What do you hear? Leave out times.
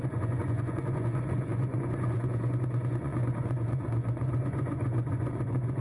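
Diesel engine of a Talus lifeboat launch tractor running steadily, heard close up from on the tractor, with a strong low hum and a rough mechanical rattle over it.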